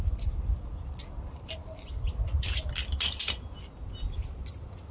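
Loose nuts, bolts and small hand tools clinking against each other and the concrete as they are picked over by hand: an irregular scatter of metallic clicks, busiest and loudest a little past halfway, over a low steady rumble.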